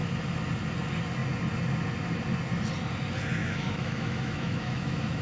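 Steady low hum with a faint, even hiss, the background drone of running bench equipment.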